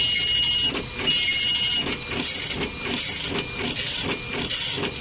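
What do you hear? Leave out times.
Compuprint 3056 dot matrix printer printing its settings page.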